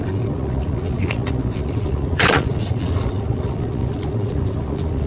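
Scissors trimming jute twine, a few faint snips and clicks over a steady low hum, with one louder knock about two and a half seconds in.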